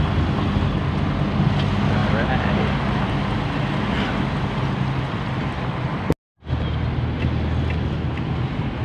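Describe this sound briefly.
Vehicle engine running with road noise, heard from inside the cab while driving.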